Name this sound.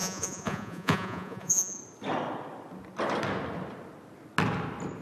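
basketball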